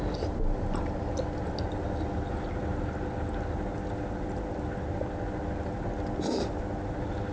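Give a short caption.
Someone eating panta bhat with the fingers: chewing, and fingers working water-soaked rice in a ceramic bowl. About six sharp clicks or knocks against the dishes stand out over a steady hum.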